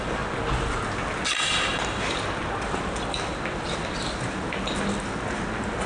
berlin: friedelstraße - the city, the country & me: night traffic
cyclists, passers by, taxis
the city, the country & me: october 6, 2012
Berlin, Germany, 6 October